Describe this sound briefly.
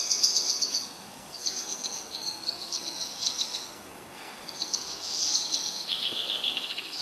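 Songbirds singing.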